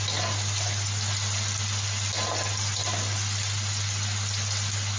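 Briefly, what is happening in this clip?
Minced onion sizzling steadily in hot oil in a wok, being sautéed until translucent, with a few light scrapes of a spatula stirring it. A steady low hum runs underneath.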